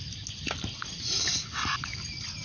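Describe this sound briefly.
Scattered small clicks and cracks of cooked crab being broken apart and picked at by hand while eating.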